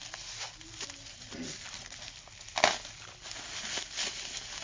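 Bubble wrap on a package being handled and pulled at: plastic crinkling and rustling with small clicks, and one loud sharp crack about two and a half seconds in.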